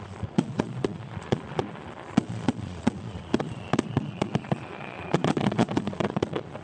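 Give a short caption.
Fireworks finale: a dense starmine barrage of aerial shells bursting in rapid, overlapping sharp cracks and booms.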